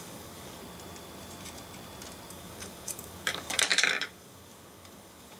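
Small plastic and metal model locomotive parts clicking as they are handled, with a short clattering rattle about three and a half seconds in.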